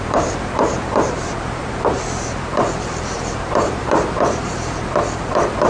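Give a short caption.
Pen stylus tapping and scraping on the glass of an interactive display panel during handwriting.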